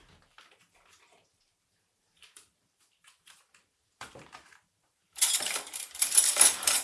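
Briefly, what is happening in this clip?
Kitchen food-preparation sounds: a metal garlic press clicking and knocking, and a spoon clinking and scraping against a china bowl while mayonnaise is stirred.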